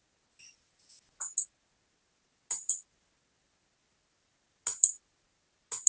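Sharp clicks in close pairs, four times, with a couple of softer ticks before the first pair.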